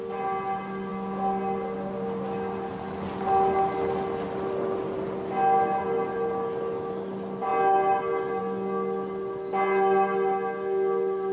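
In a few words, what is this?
church bell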